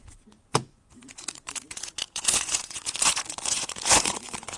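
A single sharp tap about a second in, then a foil trading-card pack being torn open and crinkled for the next few seconds.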